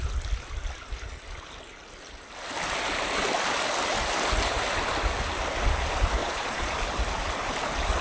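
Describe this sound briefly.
Rain-fed wadi stream rushing over rock ledges and small cascades, a steady rush of water.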